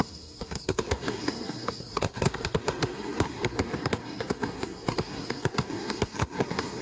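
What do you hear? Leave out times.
Fireworks finale barrage.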